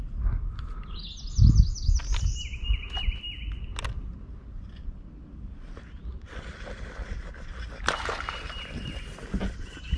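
Wild birds singing: a quick run of high, repeated notes and then a short repeated chirping phrase, with a few sharp clicks. A rushing hiss comes in for the last few seconds.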